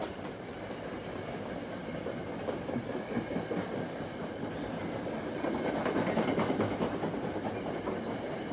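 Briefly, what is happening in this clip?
A New Jersey Transit train of Comet passenger coaches rolling past, its wheels clicking over the rail joints.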